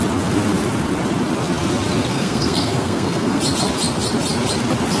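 Steady outdoor background noise of a city park, with a bird chirping faintly now and then. A few short crackles come near the end, and a sharp click just before it stops.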